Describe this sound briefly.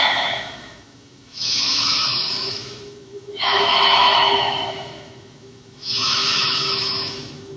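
A woman's deep, audible breathing.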